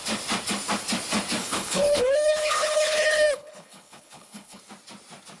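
Steam locomotive working hard, its exhaust chuffing in a quick, even beat of about five a second. About halfway through, the whistle sounds one held blast of about a second and a half, the loudest part, which cuts off suddenly. The chuffing then carries on much quieter.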